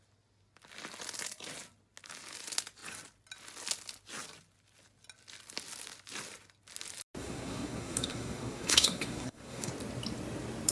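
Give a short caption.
Hands squishing and pressing slime, making crunchy crackles and sharp clicks. A bead-filled slime crackles first.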